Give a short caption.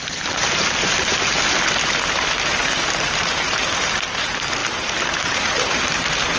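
Brook trout in foil packets sizzling on hot charcoal briquettes.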